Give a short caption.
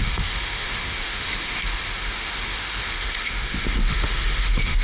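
Waterfall rushing steadily close by, with frequent sharp clicks and knocks of via ferrata carabiners and gear against the steel cable and rock, and a low rumble of wind and handling on the microphone.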